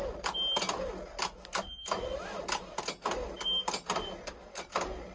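A failed start attempt on a Cat C7 inline-six diesel, heard as rapid, irregular clicking about four times a second over a pulsing low rumble. The battery is too dead to start the engine. A few short high beeps sound through it.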